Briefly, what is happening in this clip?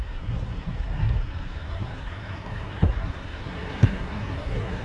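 Steady low rumble of a motor vehicle engine running, with a few sharp clicks, one of them a car door latch being opened.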